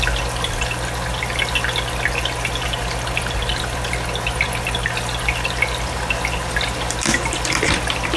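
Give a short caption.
Water trickling and splashing into an aquarium tank as it is filled.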